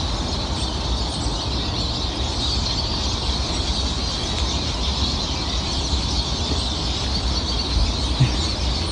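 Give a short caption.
Woodland songbirds singing, many overlapping songs forming a continuous chorus over a low rumble; it starts and stops abruptly.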